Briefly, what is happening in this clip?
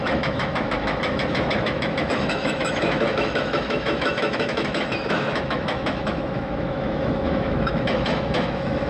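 Large tracked hydraulic excavator working.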